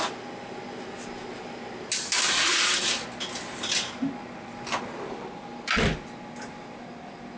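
Metal baking sheets clattering and scraping as they are slid onto wire oven racks, then an oven door shutting with a heavy thud about five and a half seconds in.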